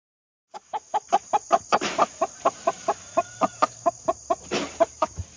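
Chicken clucking in a fast, even series of short calls, about five a second, with two louder squawks about one and a half and four and a half seconds in.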